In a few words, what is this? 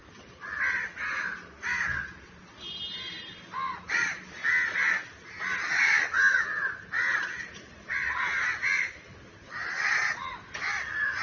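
crow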